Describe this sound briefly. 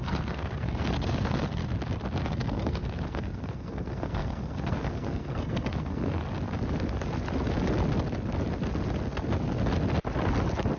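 Hurricane wind buffeting the microphone, with driving rain.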